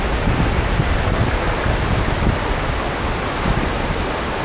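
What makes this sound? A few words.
wind noise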